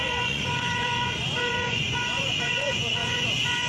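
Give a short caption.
A large pack of motorcycles riding together, engines running, with a horn sounding near-continuously over them and breaking off now and then.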